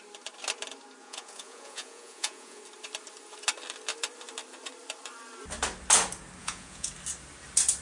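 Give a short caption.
Screwdriver clicking and scraping on screws and the metal housing of an old Makita circular saw being taken apart, with scattered sharp metal clicks and knocks.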